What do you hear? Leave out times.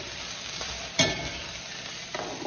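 Sliced onions sizzling in a stainless steel frying pan, a steady hiss with scattered pops.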